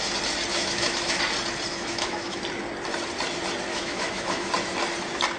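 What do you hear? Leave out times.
Wire balloon whisk beating flour into cake batter in a large stainless steel bowl: a steady run of quick scraping and clinking strokes against the metal.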